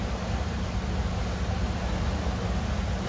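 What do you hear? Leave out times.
Steady, unchanging drone of a ferry's engines under a loud rushing noise of wind and churned wake water.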